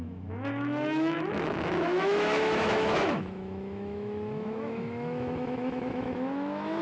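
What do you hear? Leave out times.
Toyota 1JZ inline-six in an early Corolla doing a drag-strip burnout.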